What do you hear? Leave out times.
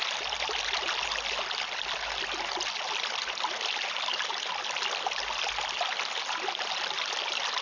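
Mountain valley stream, water flowing and trickling over rocks in a steady, even rush.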